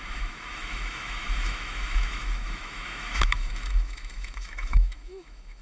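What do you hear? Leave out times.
Mountain bike riding fast down a rocky, gravelly trail, recorded on a helmet camera: wind buffets the microphone, tyres crunch over loose stones, and the bike knocks sharply over rocks.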